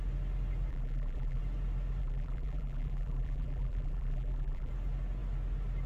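1999 Range Rover P38's V8 engine idling with the vehicle stopped, heard from inside the cabin as a steady low hum.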